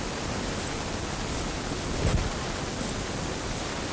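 Steady low hiss of room tone in a lecture room, with one brief, soft low-pitched sound a little past halfway and faint high ticks under a second apart.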